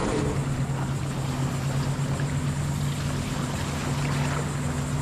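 Steady low drone of a motorboat engine running, with wind noise on the microphone.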